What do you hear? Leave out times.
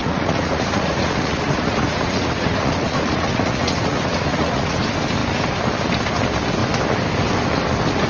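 Very heavy rain pouring down steadily, a dense even hiss of falling water, with no thunder.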